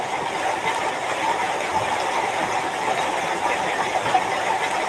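Steady background hiss of room tone, with no distinct sounds standing out.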